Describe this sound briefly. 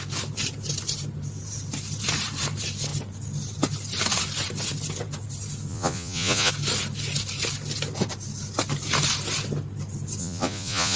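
Fingers crumbling and rubbing loose baking soda powder: irregular soft, crunchy scrunches with small crackles, over a faint steady low hum.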